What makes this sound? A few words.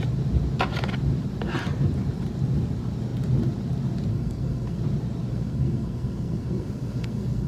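knife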